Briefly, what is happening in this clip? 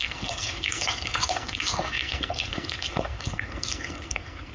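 A chihuahua chewing a piece of raw red bell pepper: faint, irregular crunching and clicking bites throughout.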